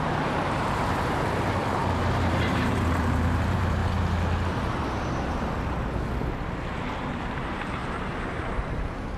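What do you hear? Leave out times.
Road traffic: a motor vehicle driving past.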